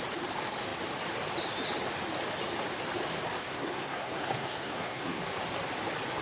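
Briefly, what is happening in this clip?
Shallow forest stream running steadily over stones.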